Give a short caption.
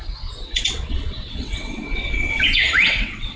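Songbird calls.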